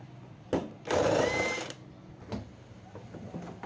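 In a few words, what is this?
impact wrench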